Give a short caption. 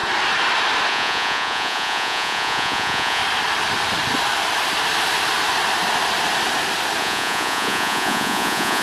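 Steam locomotive, LNER Peppercorn A1 Pacific No. 60163 Tornado, hissing loudly as it passes.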